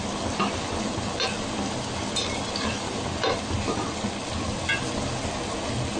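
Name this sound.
frying food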